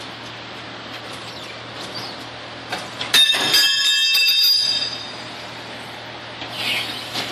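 Dry rubber tire bead squealing as the bead tool drags it over the rim on a turning tire-changer turntable, with no lubricant on the bead. A few clicks come just after two and a half seconds in, then a loud squeal of about a second and a half, and a shorter rasp near the end.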